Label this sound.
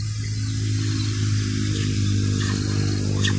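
motor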